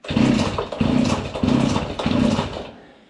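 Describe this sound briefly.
Two-stroke Husqvarna 40 chainsaw being pull-started: several yanks of the recoil starter cord, the last four in quick succession. The engine turns over with each pull but does not catch and run.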